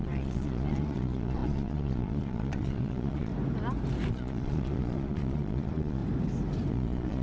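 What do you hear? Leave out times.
Steady rumble and rush of an airliner cabin in flight, the engine and airflow noise running unbroken, with faint voices over it.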